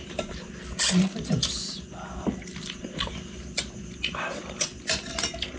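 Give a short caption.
Spoons and forks clinking against ceramic plates and a soup bowl as people eat blue crabs and soup. The clinks come in an irregular scatter of short, sharp clicks.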